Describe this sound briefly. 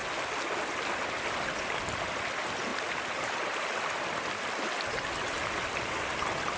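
Shallow mountain stream flowing over flat rock ledges: a steady, even rush of water.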